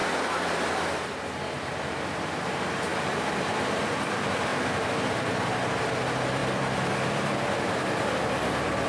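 Cabin noise inside a Mercedes-Benz Citaro city bus under way: a steady hiss of road and air-conditioning noise over the engine's low drone, which shifts and grows a little stronger about halfway through.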